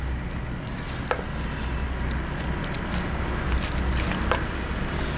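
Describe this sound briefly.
Steady low rumble throughout.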